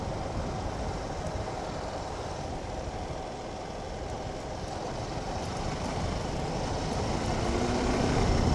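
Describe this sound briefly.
Suzuki Gixxer SF 250 motorcycle's single-cylinder engine running on the move at low road speed, under steady wind and road noise.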